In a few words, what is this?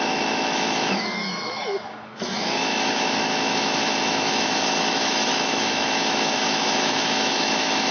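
pressure washer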